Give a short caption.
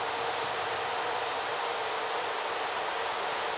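Echoing ambience of a large indoor sports hall during a youth football match: indistinct players' shouts and voices over a steady hum.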